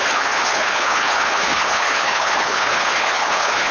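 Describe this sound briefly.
Steady rain falling through spruce trees: a dense, even hiss of fine patter.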